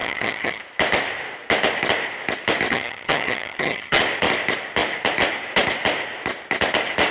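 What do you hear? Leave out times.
A 100-shot fireworks cake (Category F2 battery) firing rapidly.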